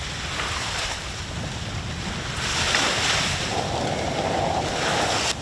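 Wind buffeting the microphone and water rushing past the hull of a sailboat heeling under sail in a fresh breeze, with a louder surge of rushing water about halfway through as a wave passes. The sound drops abruptly near the end.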